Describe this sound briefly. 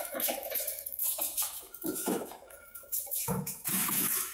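Pet ferrets playing, scampering and scuffling on a laminate floor.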